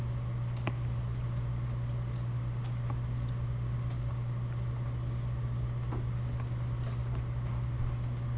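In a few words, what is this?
hum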